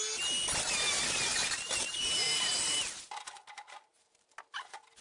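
Dremel rotary tool with a cutoff wheel running and cutting through the sheet-steel top of a filing cabinet, a steady high whine over a grinding hiss with two sharp hits, switched off about three seconds in. A few light metallic clicks and rattles follow near the end.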